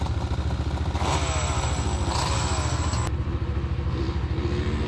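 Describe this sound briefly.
Off-road vehicle engines running, heard in several cut-together clips.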